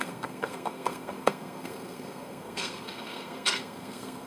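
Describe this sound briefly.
Hand screwdriver driving screws into a Ryobi leaf blower's plastic housing, with the plastic parts being handled.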